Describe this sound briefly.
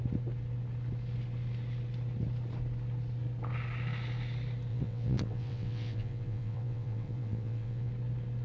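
Steady low background hum.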